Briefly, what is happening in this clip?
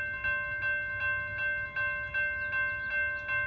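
Low, steady rumble of a distant train approaching.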